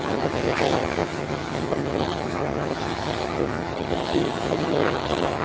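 Wind buffeting the microphone as a steady, rough rushing noise, with the sea and the ship's own noise beneath it.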